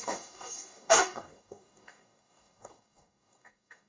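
Handling noise from the opened soldering station's case and cables: a short scrape falling in pitch about a second in, then scattered light clicks and taps.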